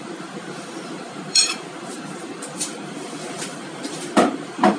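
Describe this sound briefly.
A utensil clinking and knocking on a ceramic plate as cooked pasta shells are served onto it: a handful of separate sharp clinks, the later ones duller knocks.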